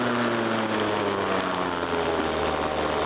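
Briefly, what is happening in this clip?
Stock CAG pocket bike's small two-stroke engine running under throttle on the move, with the engine note rising and sagging as the throttle is worked.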